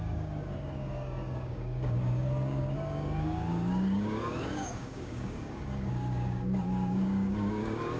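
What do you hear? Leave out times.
Highly modified Nissan March race car's engine heard from inside the cabin, its revs climbing hard and dropping away several times as the car accelerates and slows along the track.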